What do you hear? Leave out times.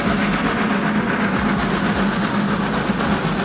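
Ty2 steam locomotive (the Polish designation of the German Class 52 2-10-0) running with its train, a continuous rumble with a steady low hum.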